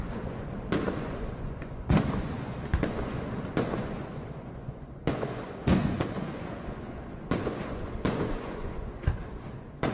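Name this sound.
fireworks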